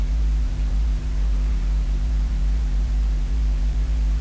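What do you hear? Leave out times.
Steady low electrical hum, a mains-type buzz with several fixed tones, unchanging throughout and with no other sound standing out above it.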